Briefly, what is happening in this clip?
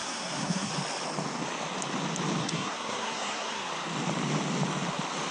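Steady rushing and splashing of a water jet spraying from a pipe onto the pond's surface.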